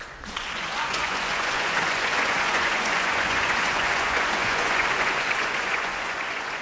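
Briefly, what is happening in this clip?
Concert audience applauding after a quiet pause.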